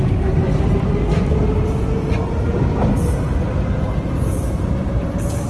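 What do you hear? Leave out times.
Kawasaki C151 metro train with PMSM traction motors pulling away from the platform. Its motor whine climbs steadily in pitch as it gathers speed, over wheel-on-rail noise.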